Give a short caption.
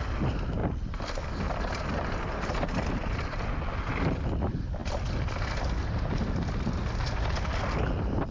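Downhill mountain bike ride on a dirt forest trail: wind rushing over the microphone and knobby tyres rolling over packed dirt and dry leaves, a steady loud rushing that dips briefly now and then.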